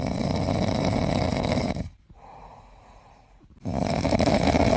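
Loud, rough snoring in two long snores of about two seconds each, with a quieter breath between them.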